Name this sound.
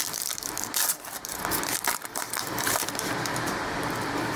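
card pack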